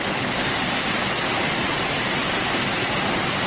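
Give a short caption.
Shallow forest stream running over rocks.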